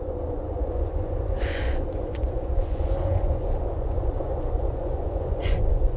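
Steady low rumble of wind with a faint constant hum, and a woman's sharp, distressed breaths, once about a second in and again about five seconds in.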